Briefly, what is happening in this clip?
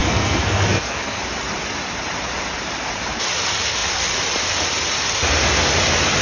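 Small waterfalls rushing and splashing down into a lake.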